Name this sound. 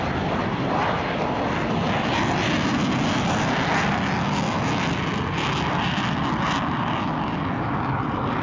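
jet aircraft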